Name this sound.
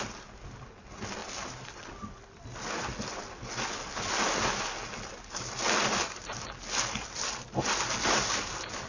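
rain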